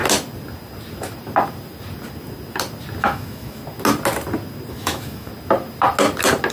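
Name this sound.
handling noise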